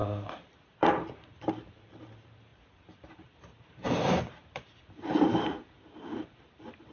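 Handling noises as a plastic cup of toothbrushes is set down on a wooden ledge: a sharp knock about half a second in, then two longer rubbing scrapes.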